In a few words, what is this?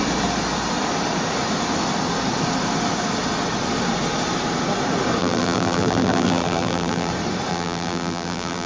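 steam locomotive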